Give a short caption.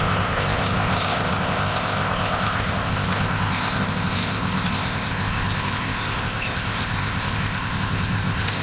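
Petrol turf cutter running as it cuts a strip of lawn.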